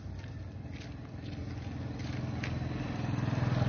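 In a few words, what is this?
vehicle engine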